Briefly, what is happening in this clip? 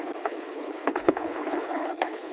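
Fireworks shells bursting with several sharp bangs at irregular intervals, two pairs in quick succession, over a steady rushing noise.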